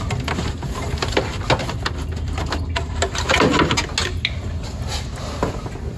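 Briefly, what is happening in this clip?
Scattered light clicks, taps and clinks of hand tools and hose, clamp and plastic parts being handled in a car's engine bay.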